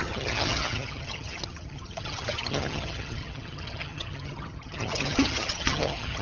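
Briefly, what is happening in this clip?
Small waves lapping and splashing against a rocky shore, with wind rumbling on the microphone.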